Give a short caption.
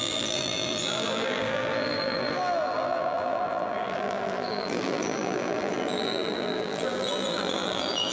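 A futsal game in an echoing sports hall: the ball bouncing and being kicked, many short shoe squeaks on the court floor, and players calling out.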